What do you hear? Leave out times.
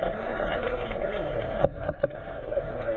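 Steady rushing noise of a swimming pool heard underwater.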